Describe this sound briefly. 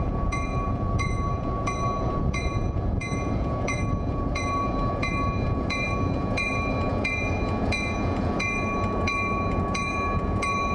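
Diesel locomotive approaching at low speed.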